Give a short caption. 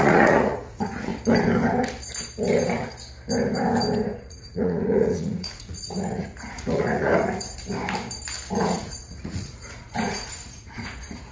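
Caucasian shepherd and boxer-mix puppies growling as they play-fight.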